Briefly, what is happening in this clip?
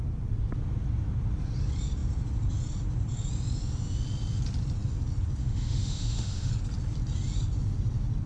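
Tamiya Dual Rider RC trike's small electric motor and gears whining, rising and falling in pitch again and again as it speeds up and slows around the course, heard over a steady low rumble.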